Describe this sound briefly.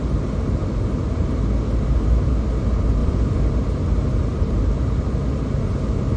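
A car driving: a steady low rumble of engine and road noise that holds even throughout.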